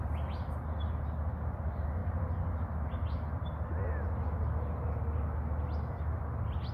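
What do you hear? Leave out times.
Outdoor ambience with a steady low rumble and a few short bird chirps now and then.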